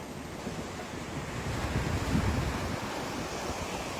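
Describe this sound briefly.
Surf breaking on a sandy beach, the rush of the waves swelling and easing, with wind rumbling on the microphone.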